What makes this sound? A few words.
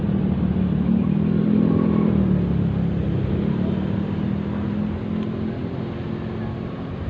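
engine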